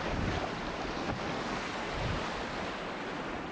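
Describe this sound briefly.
Fast, choppy river water rushing and splashing around a spray-decked canoe running whitewater, with wind buffeting the microphone and a few low thumps.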